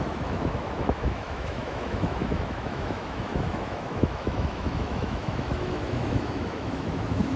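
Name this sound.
wind noise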